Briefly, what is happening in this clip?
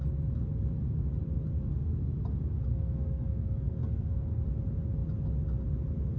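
Steady low rumble inside the cabin of an Airbus A350 airliner, with a faint hum above it.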